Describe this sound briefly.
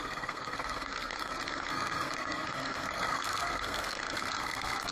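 Racing kart engine running.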